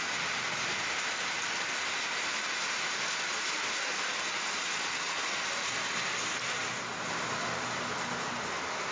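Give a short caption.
Heavy rain pouring down in a storm, a loud, steady hiss.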